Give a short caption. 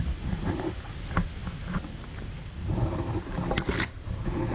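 Wind buffeting the camera microphone as a fluttering low rumble, with scattered light clicks and ticks.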